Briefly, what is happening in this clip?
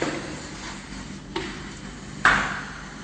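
PU sole pouring machine and its rotary mould conveyor running.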